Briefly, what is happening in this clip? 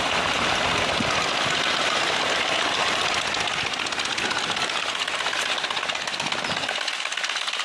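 Indian Railways diesel locomotive's engine running under load as it pulls a long passenger train away from a station: a loud, steady, rapid mechanical clatter.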